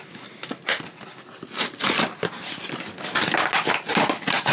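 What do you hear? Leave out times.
Cardboard window box and plastic tray of an action-figure package being opened by hand.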